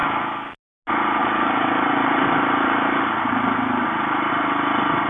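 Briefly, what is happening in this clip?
Motorcycle cruising on the highway: its engine runs steadily under wind and road noise.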